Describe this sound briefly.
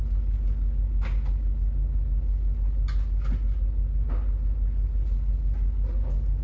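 Steady, loud low rumble of ship's machinery with a constant hum and a few faint clicks.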